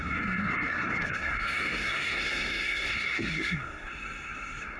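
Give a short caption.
Scuba diver breathing through a regulator, heard underwater.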